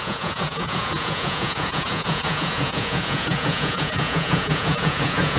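Case 150 steam traction engine working under load pulling a plow: a steady hiss of steam with rhythmic exhaust chuffs from the stack, the beat becoming more distinct in the second half at about three chuffs a second.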